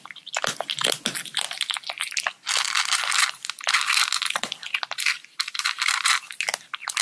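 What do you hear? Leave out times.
Young leopard chewing raw meat: wet crunching bites in irregular bursts, with a couple of short pauses.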